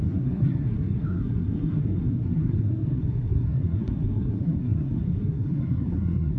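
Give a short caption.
Steady low rumble of a Boeing 757-200's engines and rushing air, heard inside the cabin from a window seat on final approach with the flaps extended.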